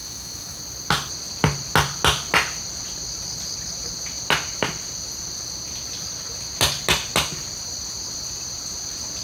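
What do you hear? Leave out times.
Steady high-pitched chorus of insects, with scattered clusters of sharp knocks, two to five at a time, through the first two-thirds.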